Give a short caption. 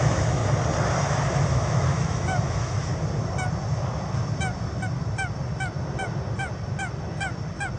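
Twin Rolls-Royce Tay turbofans of a KLM Cityhopper Fokker 70 landing.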